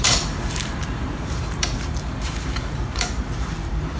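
Metal spoon stirring a crumbly filling in a ceramic bowl, with scattered sharp clinks of the spoon against the bowl, the loudest about half a second in.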